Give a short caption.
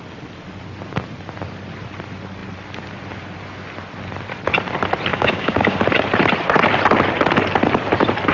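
Hiss and crackle of a worn 1930s film soundtrack with scattered clicks and pops.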